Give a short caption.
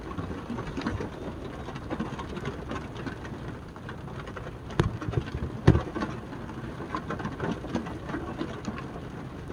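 Rain pattering on the pickup's cab and rear window glass, heard from inside the cab, with scattered irregular taps and knocks.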